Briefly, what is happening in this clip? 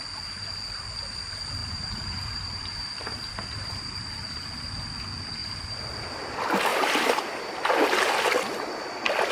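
Water trickling and flowing in a small stream.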